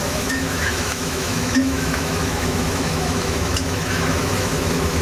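Sliced onions sizzling in hot mustard oil in a kadhai while they are browned, stirred with a metal spatula that scrapes and clinks sharply against the pan a few times.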